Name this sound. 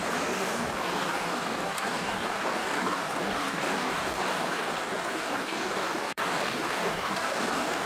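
stream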